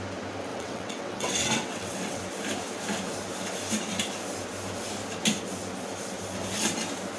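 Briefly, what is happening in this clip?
Steel dishes being hand-washed at a stainless steel sink: a scrubber rubbing on steel bowls and pots, with scattered clinks of metal utensils.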